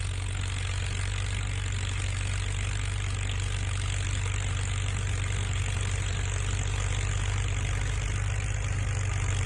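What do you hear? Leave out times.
Linn tractor's engine running steadily as it tows the caboose over snow, growing gradually louder as the tractor approaches.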